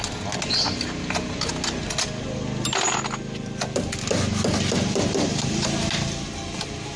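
Steel hook hand tool clicking and scraping against a lightweight-concrete block wall in a run of sharp metallic taps, with one louder scrape about two and a half seconds in. A low engine hum sets in underneath from about two seconds in.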